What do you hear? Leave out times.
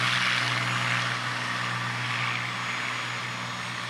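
Cessna Corvalis's six-cylinder piston engine and propeller at take-off power during the take-off roll.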